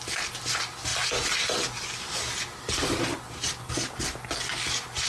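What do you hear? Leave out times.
A spoon scraping and stirring cinnamon stick pretzel mix and water in a small bowl, working it into a dough.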